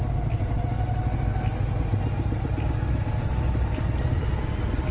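Honda CRF250L's single-cylinder engine running steadily while the bike rides along.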